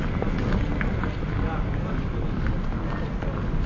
people waiting and talking at the rail track, train passing by, a female anouncement, a train drives in and stops at the station
soundmap d - social ambiences and topographic field recordings